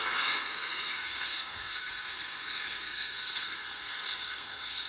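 Harbor Freight handheld blast gun spraying abrasive media with compressed air onto an old metal trowel: a loud, steady hiss.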